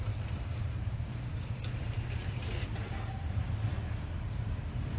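Classic custom cars' engines rumbling low and steady as they roll slowly past at walking pace; the nearest is a chopped Mercury custom with a padded white top.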